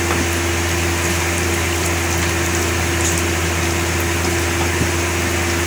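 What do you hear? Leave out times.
Chicken curry simmering in a pan, with a faint even sizzle and a few light ticks over a steady low hum.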